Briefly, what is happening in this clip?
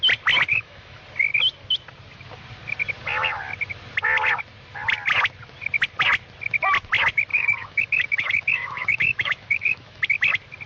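Quail calling in rapid, repeated short notes, in near-continuous runs with brief pauses. It is a female quail's call of the kind played as a lure in quail hunting.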